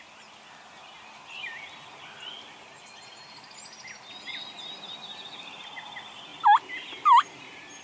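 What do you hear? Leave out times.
Wild turkeys calling over a chorus of songbirds.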